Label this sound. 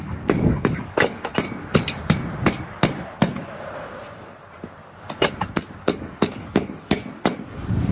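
garden hose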